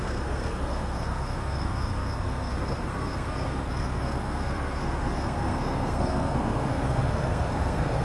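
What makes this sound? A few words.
outdoor ambience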